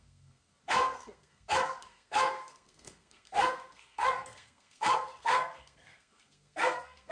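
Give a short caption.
Jack Russell terrier barking repeatedly at a lit jack-o'-lantern it dislikes: about eleven loud, short barks at uneven intervals, some in quick pairs.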